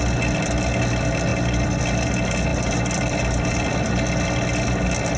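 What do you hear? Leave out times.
Steady mechanical hum with several constant tones: a pond pump motor running, picked up through the water by an underwater camera.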